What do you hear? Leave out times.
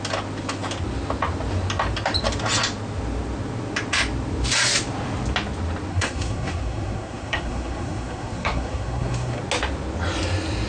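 Irregular light clicks and taps of hands handling an Xbox One console's internals.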